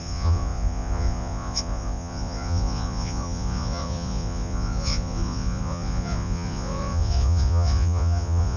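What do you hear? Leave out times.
Waterfowl calling, many short honking calls overlapping throughout.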